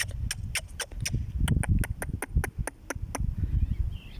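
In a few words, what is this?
clicking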